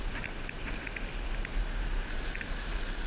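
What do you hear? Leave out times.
Steady wash of the sea and wind over a rocky shore.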